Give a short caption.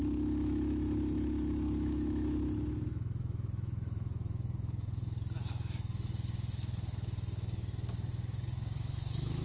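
440cc DuroMax single-cylinder gas engine of a converted EZGO golf cart running under way.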